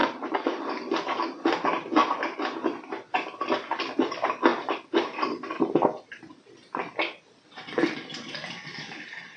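Close-miked wet mouth sounds of eating: rapid clicking smacks and swallows for about six seconds. After a short pause, softer wet sounds of drinking from a soda can near the end.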